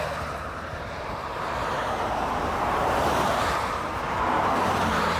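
Road traffic passing on a highway: vehicles go by one after another, each a whoosh of tyre and engine noise that swells and fades, over a low steady rumble. A single sharp click at the very end.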